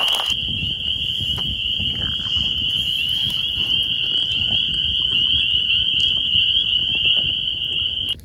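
A night chorus of calling animals trilling steadily on one high pitch, cut off suddenly near the end.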